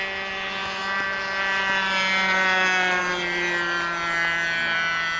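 Radio-controlled model airplane's engine and propeller droning overhead with a steady buzzing pitch. It grows loudest about three seconds in, then the pitch sags slightly as the plane passes and moves off.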